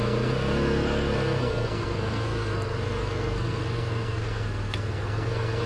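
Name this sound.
UTV engine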